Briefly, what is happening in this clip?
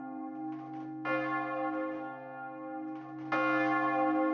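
Two swinging church bells pealing together, a 1885 Paccard bell of about two tonnes sounding C and a 1922 Wauthy bell sounding E-flat.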